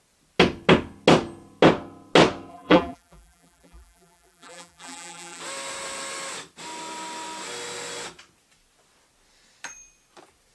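Six quick, loud hammer blows in a row, each ringing briefly. Then a DeWalt cordless drill runs in two spells of about two seconds each, with a short break between them, and a single click follows near the end.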